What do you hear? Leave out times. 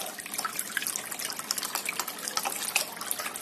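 Small cement tabletop waterfall fountain running: water trickles down its stepped tiers and splashes into a pebble-lined basin. The flow is steady, with many small drips and splashes.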